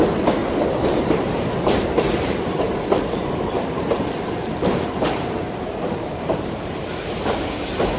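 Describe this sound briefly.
New York City subway W train running on elevated track: a steady rumble with wheels clacking over the rail joints.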